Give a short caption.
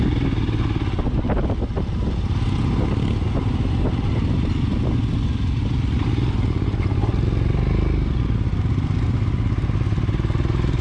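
Royal Enfield Scram 411's single-cylinder engine running steadily as the motorcycle rides across rough grassland, heard close up from the bike, with other motorcycles' engines nearby.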